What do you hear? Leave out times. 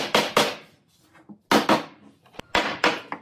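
Hammer striking a solid-wood door frame, driving the rails and stiles together around the raised panel to seat the joints.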